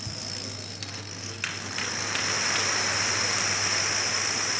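Thousands of dominoes toppling in a chain, a dense continuous clatter that swells louder about two seconds in.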